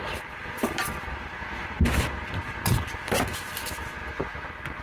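Comic books being handled: a handful of short taps and paper rustles as one comic is lifted off a clear acrylic display stand and the next is brought in.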